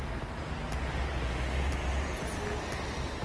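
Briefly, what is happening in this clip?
Busy street noise with a steady deep rumble of traffic.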